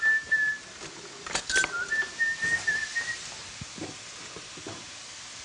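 A person whistling a few notes of a tune in two short phrases, with a couple of sharp clicks about one and a half seconds in.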